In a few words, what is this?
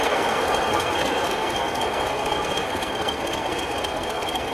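diesel train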